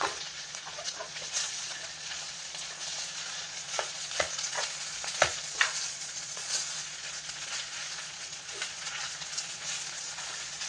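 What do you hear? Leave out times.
Kimchi fried rice with pork belly and egg sizzling in a white nonstick frying pan as a plastic spoon-spatula stirs and scrapes it, knocking against the pan in sharp clicks.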